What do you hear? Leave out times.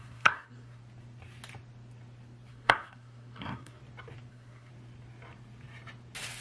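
A chef's knife cutting through a king oyster mushroom on a wooden cutting board.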